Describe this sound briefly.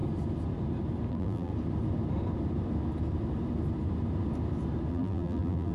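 Cabin noise inside an Airbus A320 climbing after takeoff: a steady, deep roar of jet engines and rushing air, with a faint steady hum on top.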